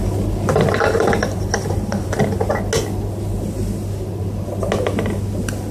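Hard plastic toy pieces clicking and knocking together as they are handled: a quick run of clicks about a second in, one sharp click about three seconds in, and a few more around five seconds.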